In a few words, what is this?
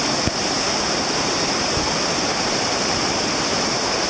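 river rapids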